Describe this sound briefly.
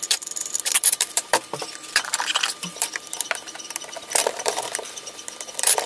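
Irregular clicks, taps and clatters of metal tool parts being handled and set down on a workbench while an angle grinder is taken apart.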